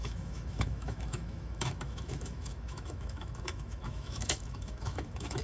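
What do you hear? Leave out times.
Small diecast metal and plastic parts of a Jaguar XK8 scale model clicking, tapping and rattling as a screwdriver pries and scrapes at the body, doors and interior. The taps come at irregular intervals over a faint steady low hum.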